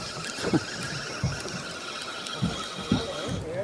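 Fishing reel being wound as a hooked fish is brought up to the boat: a faint steady whir with a few soft knocks, the whir dropping out near the end.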